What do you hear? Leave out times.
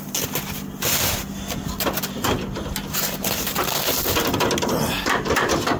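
Snow being brushed and pushed off the hood of a 1978 farm truck by hand, with footsteps in snow and scattered knocks and scrapes against the sheet metal.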